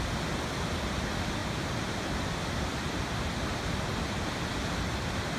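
Large waterfall: a steady, even rush of falling water.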